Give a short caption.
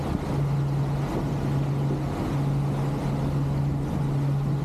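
Passenger ship's engine droning steadily under the wash of water along the hull.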